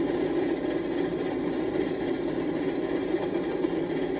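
Passenger cars of a long train rolling past at speed: a steady rumble of steel wheels on the rails.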